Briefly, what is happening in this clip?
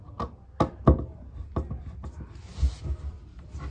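Long hand screwdriver turning the screws that clamp a shower tray's waste fitting, tightened a little at a time. It makes irregular small clicks and creaks.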